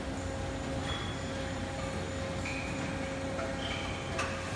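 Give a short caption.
Steady industrial machinery hum with several constant low tones.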